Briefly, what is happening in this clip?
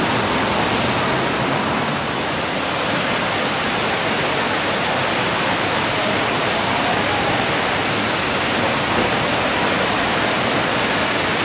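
Steady rushing hiss of water spray from a large dandelion-shaped fountain.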